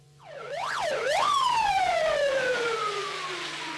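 Fire engine siren: two quick rising-and-falling whoops, then one long tone sliding slowly down in pitch.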